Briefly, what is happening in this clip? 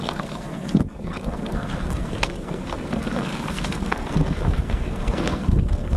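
A wooden paddle dipping and splashing in seawater as a small boat is paddled, over a steady low rumble of wind on the microphone.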